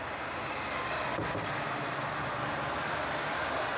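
Steady background noise with two quick light knocks close together about one and a half seconds in, as the graph-paper notebook is handled to go to the next page.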